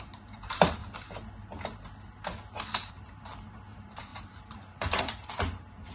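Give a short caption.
Irregular clicks, taps and knocks of a lightweight aluminium tripod being handled and adjusted, its plastic leg-lock clips snapping open and shut.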